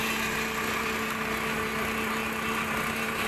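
Concrete poker vibrator running steadily, its flexible shaft immersed in fresh concrete, giving a constant machine hum with an even pitch, compacting the pour.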